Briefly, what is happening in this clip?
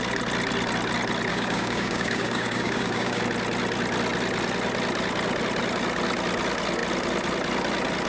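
Crawler bulldozer's engine running continuously as the machine pushes snow.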